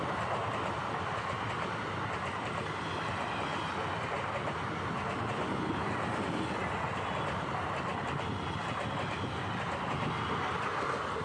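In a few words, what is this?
train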